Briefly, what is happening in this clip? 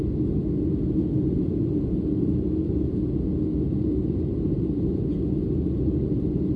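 Airliner cabin noise during the climb after take-off: a steady low roar of the engines and rushing air. A faint steady high tone sits above it.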